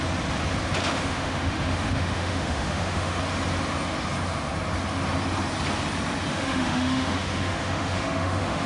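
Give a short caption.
Volvo EC350 crawler excavator's diesel engine running steadily as it digs and swings, with a few sharp knocks from the digging.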